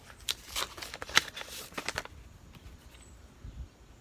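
Paper being handled as an envelope is opened and a greeting card taken out: a quick run of short rustles and crinkles over the first two seconds or so, then only faint handling.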